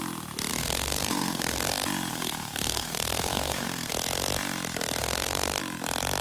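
Coleman CT100U mini bike's small single-cylinder engine revved up again and again, its pitch rising in repeated surges, as the rear tyre spins on the asphalt in a burnout.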